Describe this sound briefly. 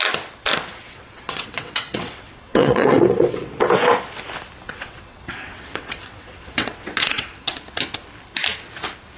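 Knapping a stone point's edge by hand: an irregular string of sharp clicks and short scrapes as a small pointed flaker is pressed against the edge and little flakes snap off.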